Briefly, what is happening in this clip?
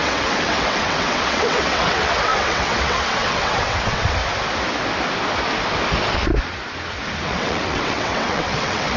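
Waterfall rushing over rock ledges, heard close up as a steady hiss of falling water.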